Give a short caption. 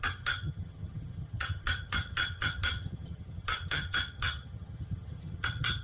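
Mallet driving a wood-carving chisel into a wooden statue, in quick bursts of four to six ringing taps with short pauses between bursts.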